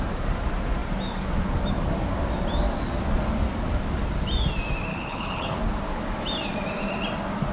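A bird calling over a steady low rumble. It gives a few short high chirps, then two longer wavering calls about four and a half and six and a half seconds in.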